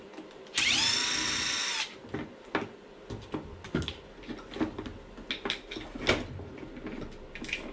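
Cordless drill-driver spinning once for about a second and a half, rising in pitch as it spins up and dropping as it stops, as it backs a screw out of the RC car's receiver box and ESC mount. Light plastic clicks and clatter follow as the loosened ESC, wires and parts are handled.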